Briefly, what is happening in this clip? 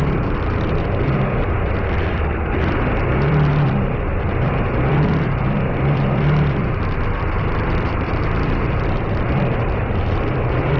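Vehicle driving along a road: steady engine and road noise, with a low engine hum that rises and falls as the speed changes.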